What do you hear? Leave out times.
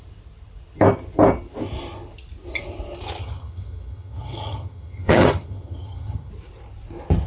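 Wire whisk beating a thin semolina batter in a plastic bowl.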